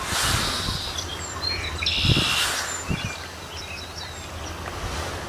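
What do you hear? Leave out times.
Wild birds calling at a pond.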